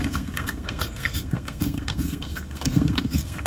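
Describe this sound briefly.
A cat chewing and eating from a wooden dish: faint, irregular small clicks and soft chewing sounds.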